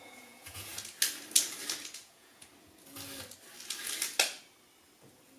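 Kitchen knife slicing bell pepper into strips on a plastic cutting mat: a few separate short chops as the blade cuts through and taps the mat.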